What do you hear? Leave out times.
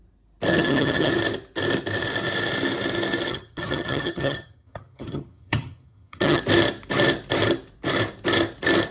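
Electric mini food chopper's motor chopping leeks: a long run.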